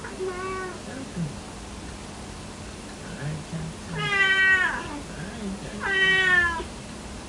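Domestic cat meowing: a faint short call about half a second in, then two loud, drawn-out meows about two seconds apart, each falling in pitch at the end. It is the calling of a cat left home alone by its owners.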